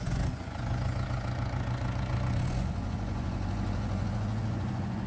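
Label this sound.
tractor engine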